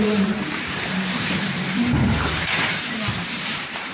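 Low voices of people moving about a small room, with one loud dull thump about two seconds in and a lighter knock just after.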